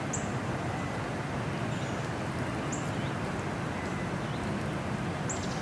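Steady distant outdoor rumble, with a bird giving a short high chirp about every two and a half seconds, the last one louder, near the end.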